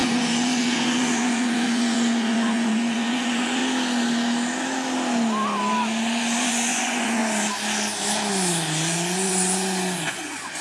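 Diesel engine of a modified pulling tractor running flat out under full load as it drags the weight sled. The engine note holds steady, then sags and wavers lower as the sled bogs it down, and cuts off suddenly about nine and a half seconds in as the pull ends.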